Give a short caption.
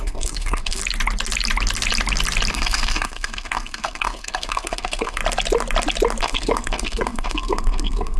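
Wet, crackling liquid sounds close to the microphones as a clear squishy object is squeezed and handled.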